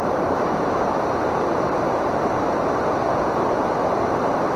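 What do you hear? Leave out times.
Steady rush of flowing river water: an even, unbroken hiss with no separate sounds in it.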